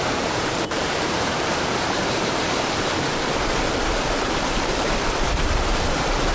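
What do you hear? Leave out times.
Steady rushing of a muddy, fast-flowing river, the Rio Grande.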